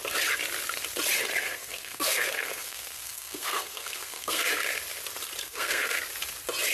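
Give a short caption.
Small river clams being stir-fried in a large flat metal pan.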